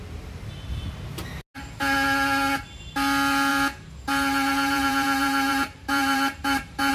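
Worn-out cheap car horn honked in about six presses, long and short, starting about one and a half seconds in; one flat, buzzy tone, because one horn of the pair no longer sounds at all. The owner says the old horns have failed.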